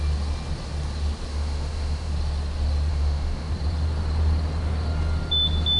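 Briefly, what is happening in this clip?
Steady low rumbling drone.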